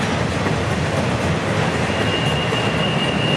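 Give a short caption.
Norfolk Southern intermodal freight cars rolling past, the wheels running with a steady rumble and a single high wheel-flange squeal from the curve.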